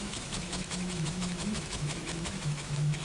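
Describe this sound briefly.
Felting needle stabbing repeatedly into a ball of white wool roving on a foam pad.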